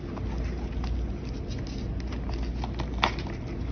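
Light clicks and taps of hardened resin discs being handled, with one popped out of a flexible silicone mold; the sharpest click comes about three seconds in. Steady low background noise underneath.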